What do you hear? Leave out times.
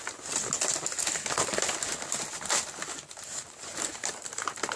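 Plastic wrapping and cardboard crinkling and rustling in the hands, with many small clicks, as a small bar of soap and the cardboard doors of an advent calendar are handled.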